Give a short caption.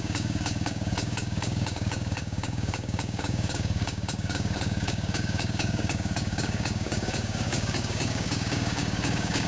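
A restored Jawa 250 Type 353 motorcycle's single-cylinder two-stroke engine idling with a steady, even beat.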